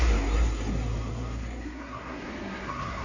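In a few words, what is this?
truck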